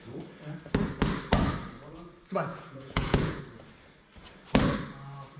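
Boxing gloves punching focus mitts: a series of sharp smacks, several in quick pairs, as combinations land on the pads, with a coach calling out the combination numbers.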